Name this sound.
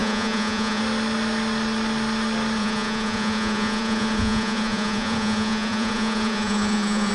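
electric motor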